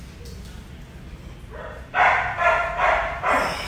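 A dog barking four times in quick succession, starting about halfway through.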